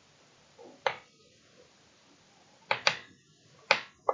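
Chalk on a blackboard while writing: five faint, short, sharp taps spread over a few seconds, two of them close together about three seconds in.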